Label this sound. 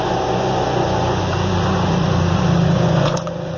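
stream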